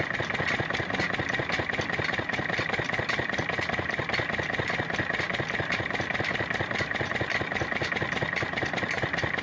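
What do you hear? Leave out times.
Miniature model diesel pump engine running at a steady speed: a fast, even chugging clatter with a constant high whine.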